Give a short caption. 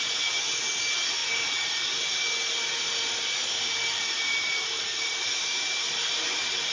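Handheld electric drywall sander with a dust-extraction hose, its motor and suction fan running steadily as the sanding pad works across a wall. A constant whirring hiss carries a steady high whine.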